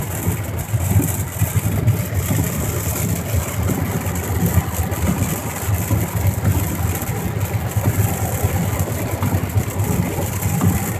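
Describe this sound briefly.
Car driving on a wet road, heard from inside the cabin: a steady low engine and road rumble with a constant hiss above it.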